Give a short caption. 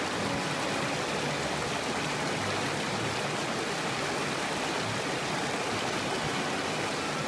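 A stream rushing over rocks and small cascades.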